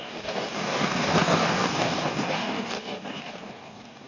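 Brushless HSP Wolverine 4x4 RC monster truck running at speed on 2S lipo over gravel. The noise of its motor and its tyres on the gravel swells to a peak about one and a half seconds in, then fades as it moves off.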